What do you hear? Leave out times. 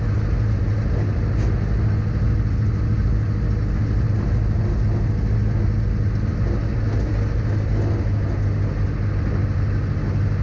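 Zetor 6711 tractor's four-cylinder diesel engine running steadily while driving, heard from inside the cab.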